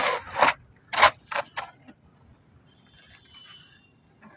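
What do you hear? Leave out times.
Steel hoe scraping through wet, freshly mixed concrete on the floor and into a steel pan, in rough scraping strokes separated by pauses.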